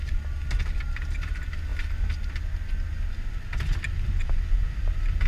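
Vehicle driving along a rough, muddy dirt track, heard from inside the cabin: a steady low engine and road rumble with frequent short clicks and knocks over the bumps.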